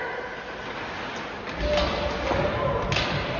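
Ice hockey play heard in an indoor rink: voices shouting over the game, a thump about one and a half seconds in, and a sharp crack a little before the end.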